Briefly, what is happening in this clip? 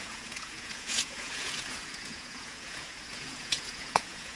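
Dry leaves and palm stalks rustling and scraping in short bursts as hands pull snake fruit clusters from the base of a salak palm.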